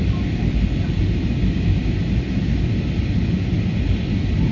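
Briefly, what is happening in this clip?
Steady roar of a jet airliner's engines and airflow heard inside the passenger cabin, on descent for landing.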